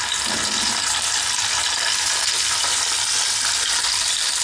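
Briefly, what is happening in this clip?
Boiled chicken leg pieces sizzling and crackling in hot ghee in a nonstick pot.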